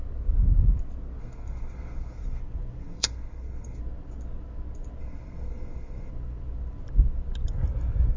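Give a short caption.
Scattered soft clicks of a computer mouse and keys.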